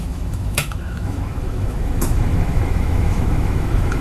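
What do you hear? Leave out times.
Cummins Onan RV generator being primed from its remote panel.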